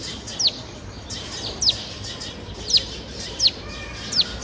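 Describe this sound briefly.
A small bird calling over and over.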